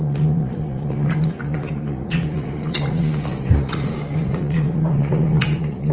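A person eating close to the microphone: chewing and wet mouth sounds with scattered small clicks, over a steady low hum. There is one sharp thump about three and a half seconds in.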